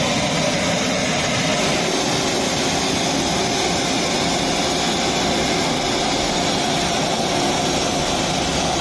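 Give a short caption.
Pressurised steam blasting out of the vent pipe of a velvet-fabric steaming drum: a loud, steady rushing hiss.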